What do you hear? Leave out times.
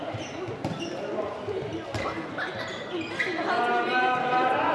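A handball bouncing and striking the hard floor of a sports hall at intervals, with voices calling out across the echoing hall.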